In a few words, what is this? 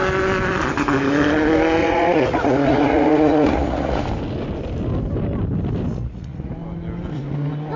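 rally car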